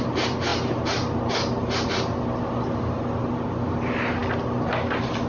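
A quick run of about eight short sniffs, acting out the flea's runny nose. A soft paper rustle and a couple of light clicks follow as a picture-book page is turned.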